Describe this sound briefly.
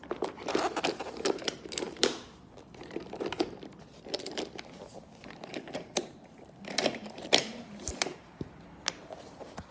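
Irregular rustling and crinkling handling noise in several clusters with sharp clicks among them, as the camera is moved around and rubbed.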